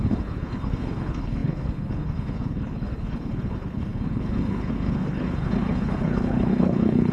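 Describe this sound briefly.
Motorcycle engine running on the move, with a steady low rumble.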